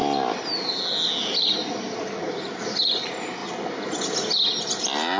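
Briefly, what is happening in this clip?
A bovine lowing: four moos.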